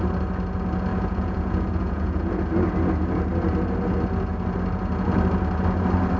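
Race car engine idling steadily, heard from inside the stripped cabin, with a constant low hum.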